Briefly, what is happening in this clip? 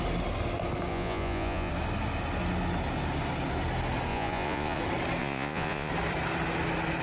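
Jeep Wrangler JK's engine running steadily at low revs as it crawls up a steep dirt climb in four-wheel-drive low.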